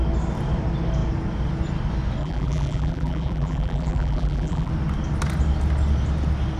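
Outdoor ambience: a steady low rumble with faint, scattered bird chirps. There is a single short click about five seconds in.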